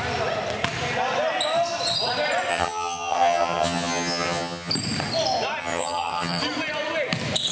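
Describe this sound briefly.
Indoor basketball game sounds on a gym floor: a ball bouncing on hardwood, frequent short high squeaks of sneakers, and players shouting, all reverberating in the gymnasium.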